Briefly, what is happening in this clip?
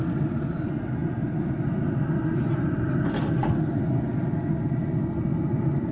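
A steady low rumble.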